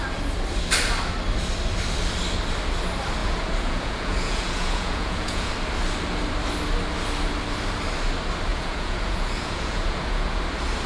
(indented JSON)
{
  "title": "IKEA Taoyuan Store, Taoyuan City - Automatic glass door",
  "date": "2017-07-05 16:23:00",
  "description": "Export, air conditioning, Escalator, Automatic glass door, Traffic sound",
  "latitude": "24.99",
  "longitude": "121.29",
  "altitude": "111",
  "timezone": "Asia/Taipei"
}